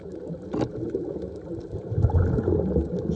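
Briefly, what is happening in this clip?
Scuba diver breathing through a regulator, heard underwater.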